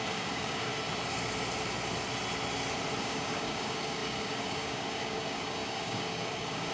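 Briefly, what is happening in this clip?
Volvo crawler excavator's diesel engine running steadily under load with a hydraulic whine as it drives its tracks up onto a flatbed truck.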